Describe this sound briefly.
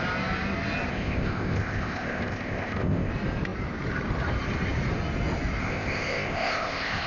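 Several 125cc six-speed two-stroke shifter racing kart engines running hard on track, their whining notes overlapping and repeatedly rising and falling in pitch as the karts accelerate, shift and brake.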